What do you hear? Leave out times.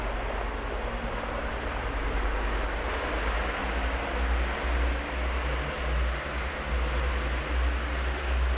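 A helicopter flying low overhead with a pulsing rotor beat, mixed with the steady drone of the Avro Lancaster's four Rolls-Royce Merlin piston engines.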